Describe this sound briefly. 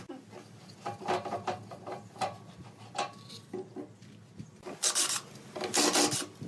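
Hands handling a segmented wooden vase at a wood lathe: scattered knocks and rubbing of wood on wood and metal.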